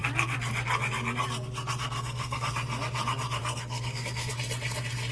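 Manual toothbrush scrubbing teeth with rapid back-and-forth strokes.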